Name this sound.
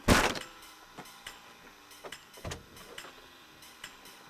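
knocks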